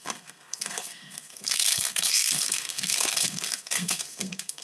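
Plastic crinkling and rustling as trading cards are handled, loudest and densest for about two seconds in the middle, with scattered small clicks before and after.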